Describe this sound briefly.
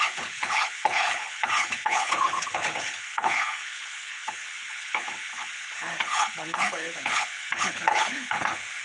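Boiled pork skin and vegetables sizzling in a frying pan on the stove, a steady hiss with irregular knocks and clatter of handling over it.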